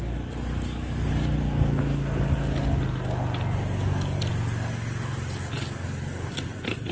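A motor engine running steadily, swelling and then fading near the end, with light clicks and scrapes of a knife working along a large trevally on a wooden cutting board.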